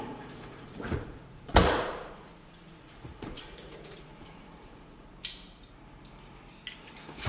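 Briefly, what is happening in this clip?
Scattered clicks, knocks and light rattles from handling a dishwasher's door and racks.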